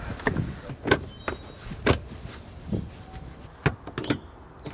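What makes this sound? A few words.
car interior trim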